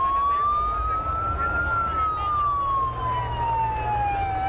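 Emergency vehicle siren in a slow wail, rising for about two seconds, falling for nearly three, then starting to rise again near the end, over the noise of a dense crowd.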